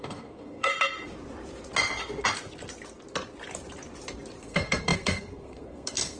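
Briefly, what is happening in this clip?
Spoons and a plate clinking, knocking and scraping against a stainless steel cooking pot as food is tipped in and the stew is stirred.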